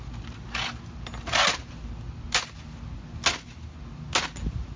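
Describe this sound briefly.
Hammer blows on a laptop's case lying on concrete.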